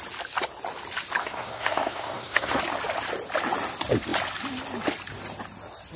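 Night insects keeping up a steady high-pitched drone, with scattered light clicks and knocks.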